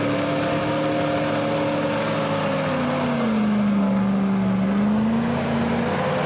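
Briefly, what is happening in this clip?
Land Rover Discovery's V8 engine, with a tuned camshaft, revving hard while the truck drives through deep mud ruts.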